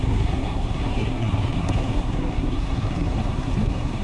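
Motorcycle engine running steadily while riding, with a steady rush of wind and road noise.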